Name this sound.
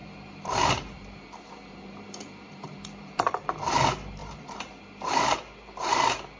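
sewing machine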